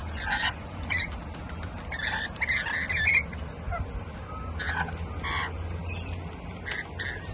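Rainbow lorikeets giving short squawking calls again and again, over a steady low rumble.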